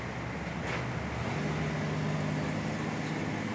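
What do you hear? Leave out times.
Motor vehicle engine running with road noise.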